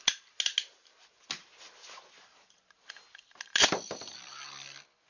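Scorpio WD145B Metal Fight Beyblade: a few sharp clicks as it is readied, then a loud launch snap about three and a half seconds in, followed by the top spinning on a flat surface with a steady hum.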